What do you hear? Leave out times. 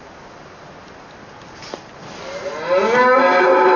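A wapiti bugle.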